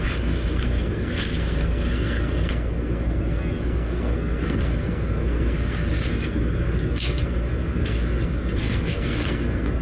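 Scattered sharp clicks and rattles from the metal frame of a pop-up canopy as it is set up, with some rustling, over a steady low rumble.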